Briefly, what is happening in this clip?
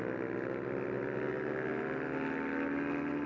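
Flat-track racing motorcycle engine heard from on board, revving up along the straights and backing off into the turns.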